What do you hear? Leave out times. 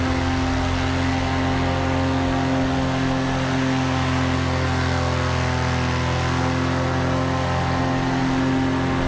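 Paramotor engine and propeller running at a steady high speed.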